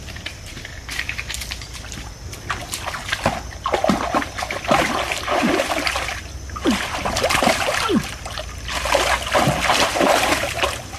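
Hands and feet splashing and sloshing in a shallow, muddy stream pool while wading and groping in the water, with a few light knocks at first and the splashing getting busier from about four seconds in.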